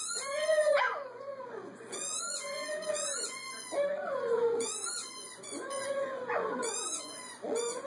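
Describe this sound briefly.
Small dog howling.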